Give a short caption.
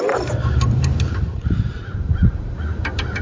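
Metal hand tools clinking and clattering as a ratchet with a long socket extension is handled over the engine.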